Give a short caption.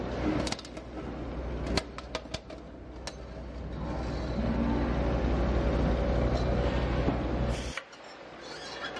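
Metalworking workshop sounds: sharp metal clinks and taps.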